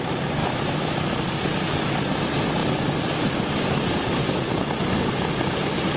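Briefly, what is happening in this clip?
Boeing B-17 Flying Fortress's Wright R-1820 Cyclone nine-cylinder radial engines idling steadily, with propellers turning.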